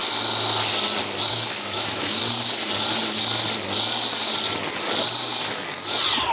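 Stihl FSA 135 R battery string trimmer running at speed with a high whine that swells and eases every second or two as the trigger is feathered. Near the end the trigger is released and the motor winds down in a falling whine.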